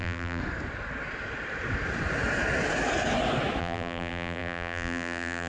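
Traffic passing on a busy main road: the tyre and engine noise of passing cars swells twice, the second time as a car goes by near the end, with wind buffeting the microphone throughout.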